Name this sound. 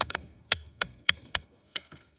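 knocks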